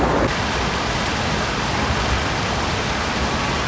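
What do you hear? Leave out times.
Steady rushing of water flowing over stones in a shallow stream and a small stepped stone cascade.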